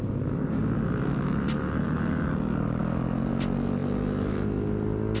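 Yamaha R15 V4's single-cylinder engine with an aftermarket exhaust, running under way with its revs climbing steadily through the second half as the bike accelerates.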